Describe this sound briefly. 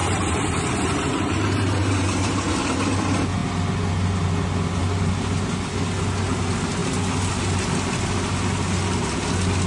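Rice combine harvester running steadily as it cuts through the field, a continuous engine hum.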